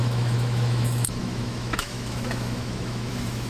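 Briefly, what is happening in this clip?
Steady low hum of kitchen machinery running continuously.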